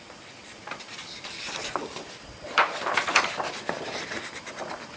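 Paper being handled: irregular rustling and scraping, loudest in the middle and dying away near the end.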